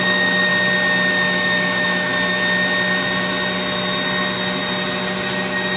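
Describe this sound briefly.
KitchenAid stand mixer motor running steadily, turning the Gourmet Pasta Press attachment's auger as it extrudes rigatoni dough: an even hum with a high whine.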